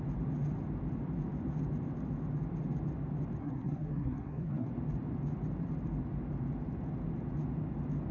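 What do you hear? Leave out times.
Steady cabin noise inside a Boeing 737-800 in the climb: its engines and the airflow past the fuselage make an even drone with a constant low hum.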